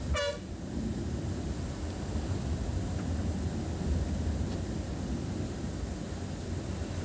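A vehicle horn gives one short toot about half a second in, over the steady low rumble of the moving bus's engine and road noise.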